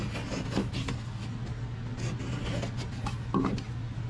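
Utility knife scoring the back of a drywall patch, cutting into the gypsum but not through the front paper: light scraping strokes with two sharper clicks, one about a second in and one about three and a half seconds in.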